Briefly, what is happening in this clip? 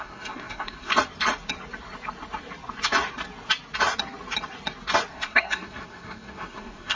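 Close-miked eating of a braised pork rib: wet chewing and lip smacks in quick irregular clicks.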